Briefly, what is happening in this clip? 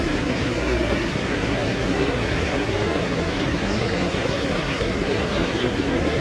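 Steady wind noise buffeting the microphone.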